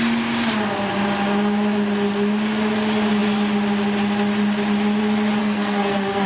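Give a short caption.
An engine running steadily under load, its pitch stepping up a little and back down several times, with noisy hiss rising and falling alongside.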